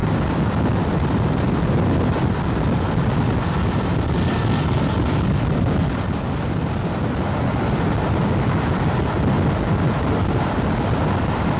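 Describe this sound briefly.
Train hauled by the A1 Pacific steam locomotive 60163 Tornado running at speed: a loud, steady rush of wind, wheel and rail noise with no single beat standing out.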